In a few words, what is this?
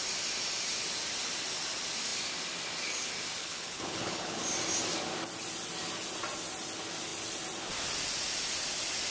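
compressed air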